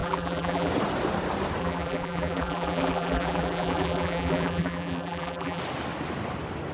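Bow wave rushing and splashing along a moving sailboat's hull at sea, with wind buffeting the microphone. It is a steady hiss-and-wash of water that eases slightly in the last few seconds.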